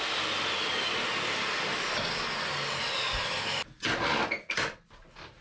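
DeWalt jobsite table saw running steadily while mahogany strips are ripped into cleats; the noise cuts off abruptly a little over three and a half seconds in. Several loud wooden knocks and clatters follow as the pieces and the saw are handled.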